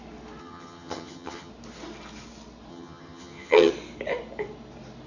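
A toddler's short wordless vocal sounds: a loud exclamation that falls in pitch about two-thirds of the way in, followed by a couple of brief ones. A few faint knocks come earlier.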